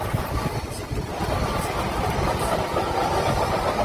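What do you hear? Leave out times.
Wind buffeting the microphone in uneven low gusts over a steady rumble.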